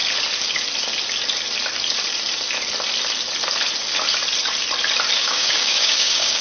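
Battered shrimp deep-frying in hot oil in a skillet: a steady hiss with fine crackling, a little louder over the last couple of seconds.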